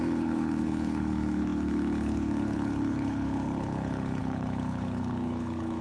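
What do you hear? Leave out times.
Indian V-twin motorcycle engine on a roller dyno.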